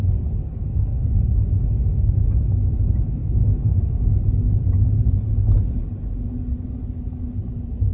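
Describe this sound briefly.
Toyota HiAce minibus with a 2.8-litre diesel, heard from inside the cabin while driving: a steady low rumble of engine and road noise that swells and eases, with a few sharp rattles.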